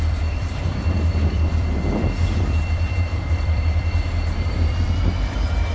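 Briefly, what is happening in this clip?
Two CSX EMD SD40-3 diesel-electric locomotives rolling slowly past at close range, their 16-cylinder two-stroke diesels running with a steady low rumble.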